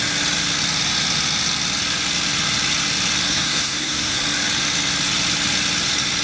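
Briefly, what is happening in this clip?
P-51 Mustang's Merlin V-12 engine running steadily in flight, heard from inside the cockpit together with propeller and wind noise, with a constant drone.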